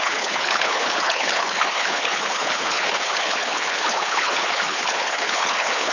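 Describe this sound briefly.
Running water flowing steadily, an even rushing trickle with no pauses or changes.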